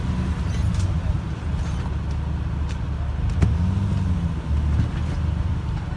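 Off-road 4x4 engine running under load, revving up and easing off twice as the vehicle crawls through an obstacle, with a few clicks and one sharp knock about three and a half seconds in.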